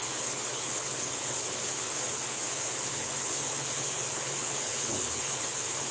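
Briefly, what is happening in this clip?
A steady, high-pitched hiss.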